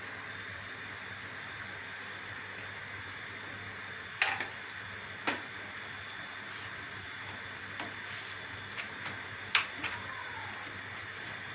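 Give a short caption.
A faint steady hiss, with a few soft taps and rustles from hands folding thin yufka pastry sheets on a wooden board.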